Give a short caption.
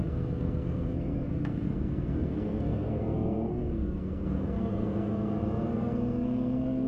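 Motorcycle engine running steadily under way at cruising speed.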